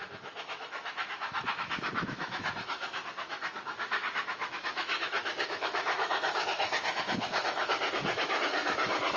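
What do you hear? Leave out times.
NSW C36 class 4-6-0 steam locomotive 3642 approaching and passing with its train of carriages.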